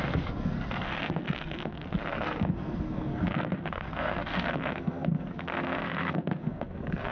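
Fireworks going off: irregular sharp bangs and crackling, several a second, with the loudest bang near the end.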